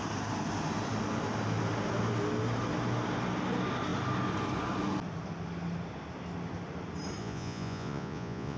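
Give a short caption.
A WAG5 electric locomotive hauling an express passenger train runs past on the track.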